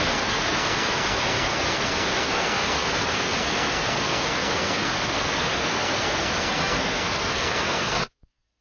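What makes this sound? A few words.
TV static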